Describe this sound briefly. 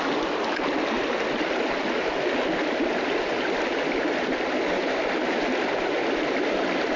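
Small mountain trout creek flowing steadily over a shallow riffle, an even rush of running water.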